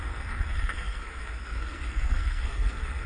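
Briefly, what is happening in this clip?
Wind rumbling on the microphone of a camera worn by a snowboarder riding fast downhill, with the hiss and scrape of the board on snow and scattered knocks.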